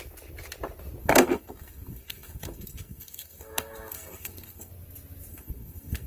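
Handling noise from heat shrink being pried off a GPS tracker collar: scattered clicks and scrapes, with a loud burst of noise about a second in. About three and a half seconds in, an animal gives one short pitched call lasting under a second.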